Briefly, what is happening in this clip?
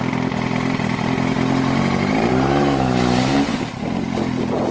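Yamaha R1's inline-four engine running steadily at low revs.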